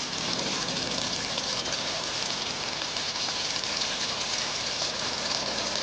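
Pork belly adobo simmering in its sauce in a wok: a steady, fine crackling hiss that starts a moment in after a brief gap.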